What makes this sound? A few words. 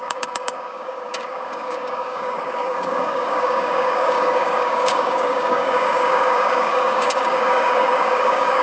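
hammer on anvil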